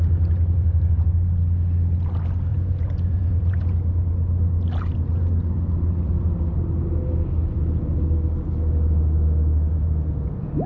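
Steady low drone of a motor running throughout, with a short rising squeak near the end.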